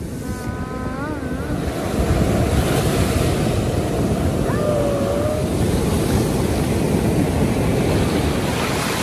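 Ocean surf breaking and washing up the beach in a continuous rush of water, growing louder about one and a half seconds in.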